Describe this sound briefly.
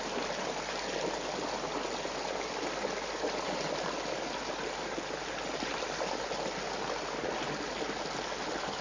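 Steady rush of running water, swirling and churning without a break.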